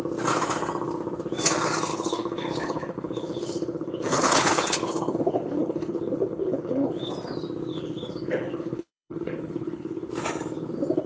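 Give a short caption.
Racing pigeons cooing in a loft, with short bursts of wing flapping now and then and faint chirps of small birds.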